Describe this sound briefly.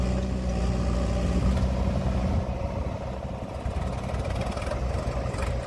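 Diesel engines of a JCB 3DX backhoe loader and a tractor running steadily, the engine note shifting a few times.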